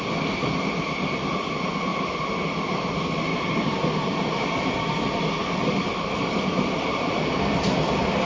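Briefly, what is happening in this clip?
Interior running noise of a Kawasaki–CRRC Sifang C151A metro train moving along the track: a steady dense rumble.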